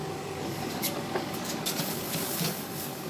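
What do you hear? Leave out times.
Glass baking dishes knocking and scraping against a wire oven rack as they are slid into an oven.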